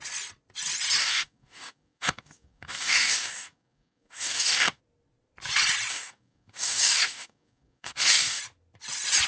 Metal Tool Clamp Sliding
Operating a sliding metal clamp.
slide, clamp, tools, industrial, mechanical, metal, tool, clamps, slides